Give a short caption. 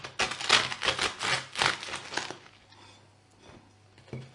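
A knife cutting through the crisp crust of a freshly baked bread roll.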